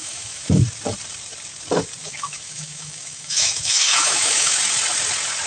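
Onions and peppers sizzling faintly in a hot stainless-steel frying pan, with a few soft knocks in the first two seconds. About three and a half seconds in, water poured into the pan sets off a loud burst of hissing and sizzling as it flashes to steam, which then slowly dies away.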